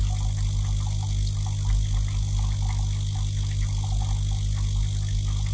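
Newly fitted electric water pump of a coffee machine, the hot-water pump with its outlet valve, running steadily while it pumps water through. It gives a constant low hum with overtones.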